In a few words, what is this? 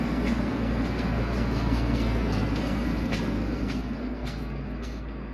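rumble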